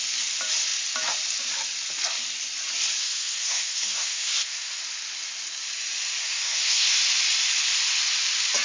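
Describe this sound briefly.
Vegetables and sausage sizzling in a stainless steel frying pan, with a spatula scraping and clicking against the pan as it stirs.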